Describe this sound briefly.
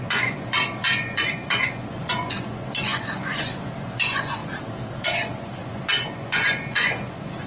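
Flat metal spatula scraping and clinking against an iron karahi in irregular strokes as chicken is stirred and fried in yogurt.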